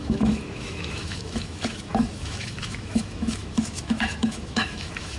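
Two wooden spoons stirring a dry mixture of grated cheese and carrot on a plate: soft rustling, with repeated light knocks of the spoons against the plate, about two a second.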